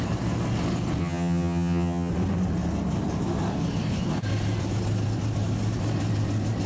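Vehicle engines running at low speed in a steady drone. About halfway through there is a click, and the drone settles into a steadier, lower hum.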